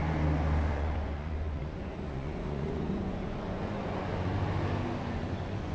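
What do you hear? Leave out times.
Road traffic going by.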